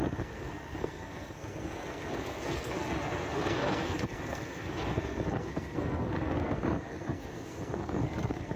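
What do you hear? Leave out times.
Motorcycle ride: wind rushing over the microphone, with the bike's engine running underneath, steady throughout.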